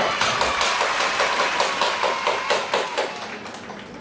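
Rapid hand clapping, about six claps a second, with a voice over it. The clapping starts about half a second in and dies away near the end.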